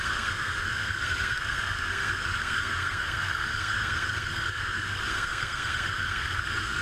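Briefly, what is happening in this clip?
Ski-Doo Renegade 900 ACE snowmobile's three-cylinder four-stroke engine running under way, with a low rumble and a steady high whine.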